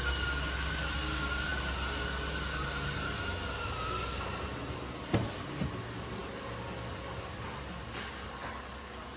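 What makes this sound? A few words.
car door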